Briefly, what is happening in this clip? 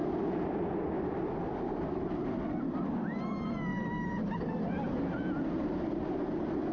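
Montu, a Bolliger & Mabillard inverted roller coaster, running at speed: a steady rush of wind on a ride-mounted action camera over the train's rumble on the steel track.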